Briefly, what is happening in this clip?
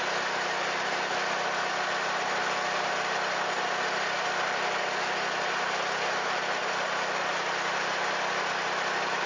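A Realish RAPL-CC-9ZP-1.0 chaff cutter running steadily, its four rotating blades chopping green stalks fed into the hopper into short fodder.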